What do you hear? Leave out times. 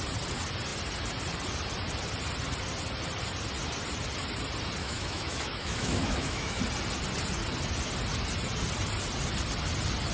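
Steady hiss-like noise, like rain or a noisy recording.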